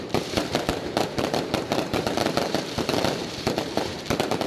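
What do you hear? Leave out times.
Fireworks display: a dense, unbroken barrage of bangs and crackling from rockets and bursting shells.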